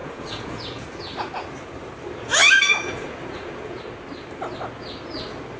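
Pet parakeets calling: short high chirps scattered throughout, and one louder, half-second squawk about two seconds in.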